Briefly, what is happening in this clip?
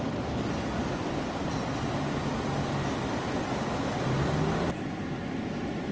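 City street traffic noise: a steady hum of passing cars and engines.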